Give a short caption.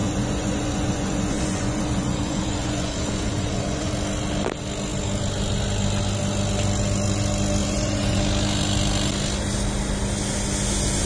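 Small hermetic refrigeration compressor and fan running with a steady hum, switched by a newly wired Carel IR33 controller under test.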